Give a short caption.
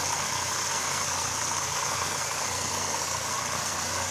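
A 1971 Chevrolet C-10 pickup's 250 cubic-inch inline-six engine idling steadily.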